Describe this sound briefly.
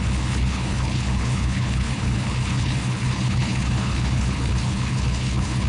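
Avro Lancaster's Rolls-Royce Merlin V12 piston engines running steadily at idle on the ground.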